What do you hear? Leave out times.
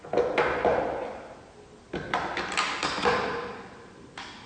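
Knocks and clacks from a gas discharge tube power supply being handled as its tube is swapped for a neon tube. The sounds come in four groups, each with a short ring after it.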